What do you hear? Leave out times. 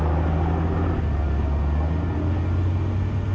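Seine skiff's engine running steadily under load with a low drone, mixed with the rush of water and wind.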